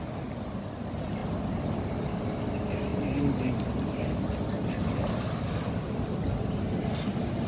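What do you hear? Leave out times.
Steady road and engine noise from SUVs driving past, with wind on the microphone.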